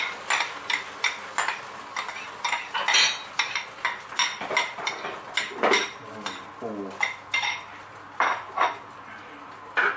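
A utensil clinking and scraping against dishware while whipped egg batter is spooned into a frying pan: sharp clinks, about two or three a second, that stop about nine and a half seconds in.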